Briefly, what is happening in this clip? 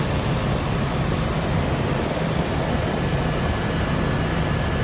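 Helicopter in flight heard from inside the cabin: the loud, steady drone of the engine and rotors, heaviest in the low end, with a faint high steady whine.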